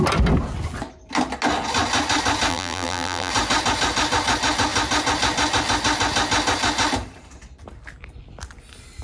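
A thump, then a Daihatsu Hijet pickup's engine being cranked by its starter for about five and a half seconds, an even pulsing about eight times a second. The cranking stops suddenly and no running engine follows.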